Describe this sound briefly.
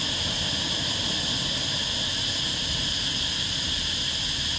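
Steady shoreline ambience: a constant high-pitched insect chorus over a low, even rumble of surf and wind.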